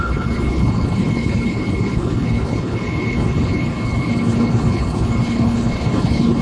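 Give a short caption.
Hydraulic scrap metal baler's power unit running steadily.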